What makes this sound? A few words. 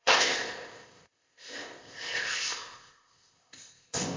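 gas torch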